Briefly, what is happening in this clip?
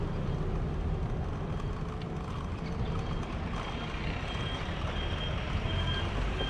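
Steady wind rush over the microphone and road and traffic noise while riding an e-bike along a city street.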